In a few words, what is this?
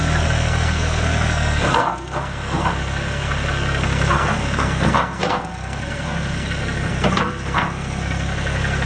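tractor engine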